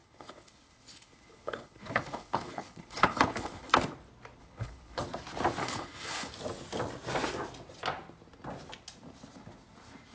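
Hermès paper shopping bag and cardboard gift boxes being handled, with irregular rustling and scraping. Two sharp knocks come a little under a second apart, about three seconds in.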